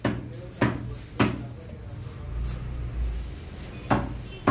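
Meat cleaver chopping beef on a wooden tree-stump block: three sharp chops about half a second apart, a pause, then two more near the end.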